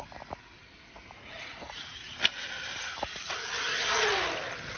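Traxxas Sledge RC monster truck's brushless electric motor whining and its tyres rushing on concrete. The sound swells about three and a half seconds in with a falling whine, and there is a single sharp knock about two and a half seconds in.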